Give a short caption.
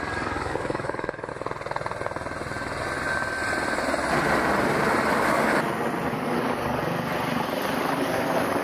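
Light helicopter flying low overhead, its rotor blades beating in a fast, even pulse under the engine noise.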